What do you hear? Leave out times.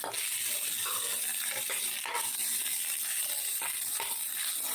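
Fried rice sizzling in a frying pan while a metal spoon stirs and scrapes through it.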